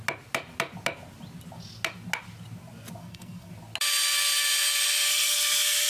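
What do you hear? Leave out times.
A hand chisel cutting into the carved wooden elephant.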